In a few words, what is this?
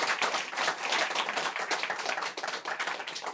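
applause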